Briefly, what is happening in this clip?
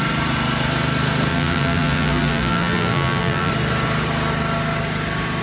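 Riding lawn tractor engine running steadily at an even speed while towing a dethatcher.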